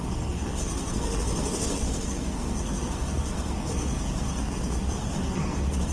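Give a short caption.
Pencil strokes scratching and rubbing across paper on a drawing board, mostly faint.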